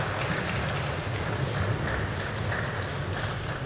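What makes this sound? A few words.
applause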